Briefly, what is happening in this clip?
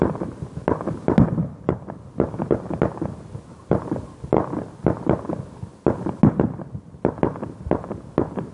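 Fireworks display.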